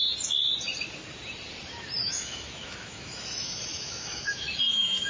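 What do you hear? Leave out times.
Birds chirping and singing in short high calls.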